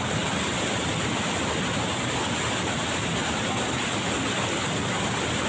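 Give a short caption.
Waterfall pouring into a rocky pool: a steady, unbroken rush of falling water.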